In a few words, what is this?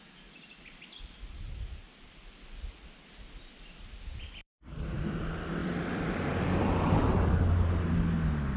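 wind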